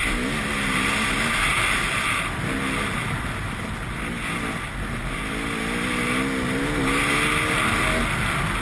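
Off-road motorcycle engine revving, its pitch rising and falling in several spells as the rider opens and closes the throttle on a dirt track, picked up by a helmet-mounted camera.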